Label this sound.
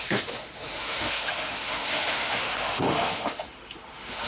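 concrete pump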